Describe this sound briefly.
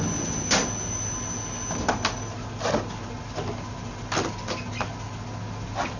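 Flatbed die-cutting press running with a steady low hum, while stiff plastic sheets are slapped, rustled and clacked as they are laid on and pulled off the cutting bed.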